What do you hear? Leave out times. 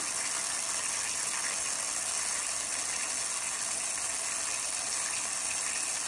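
Water rushing down rain-gutter chutes, carrying a wooden ball rolling along in the stream: a steady hiss of flowing water.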